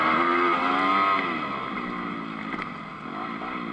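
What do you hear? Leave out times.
2019 Honda CRF250 four-stroke single-cylinder motocross engine, heard from the bike itself, revving up and down repeatedly as the rider accelerates, shifts and rolls off the throttle.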